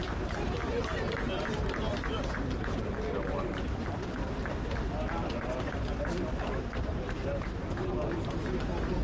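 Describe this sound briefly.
Boots of a column of marching sailors striking stone paving, a quick, uneven stream of footfalls with the steps out of cadence. Spectators talk over it.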